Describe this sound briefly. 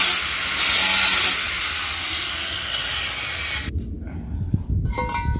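Angle grinder with a cut-off disc spinning up and cutting through a square steel tube.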